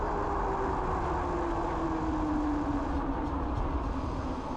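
8000 W e-bike riding at speed, with wind rumbling on the microphone and a whine that falls slowly and steadily in pitch as the bike slows down.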